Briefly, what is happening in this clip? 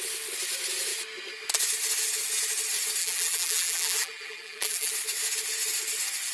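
Welding arc crackling and hissing as the steel tubes of a chassis are joined.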